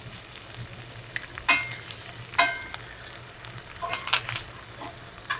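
Butter, garlic and thyme sizzling around a steak in a cast iron skillet, with sharp clinks of a spoon against the pan; two of them, about one and a half and two and a half seconds in, ring briefly.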